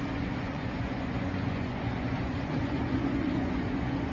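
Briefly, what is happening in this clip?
Steady hum of vehicle engines and road traffic.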